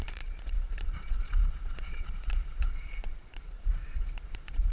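Mountain bike riding fast down a rough dirt trail: wind buffets the bike-mounted camera's microphone as a heavy, uneven rumble, with frequent sharp clicks and rattles from the bike's chain and frame over bumps.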